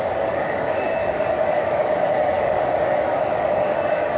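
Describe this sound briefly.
Model freight train rolling past on its track.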